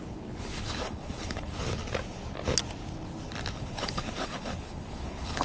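Small irregular clicks, taps and rustles from hands working a spinning rod and reel, with one sharper click about three seconds in, over a low rumble of wind on the microphone.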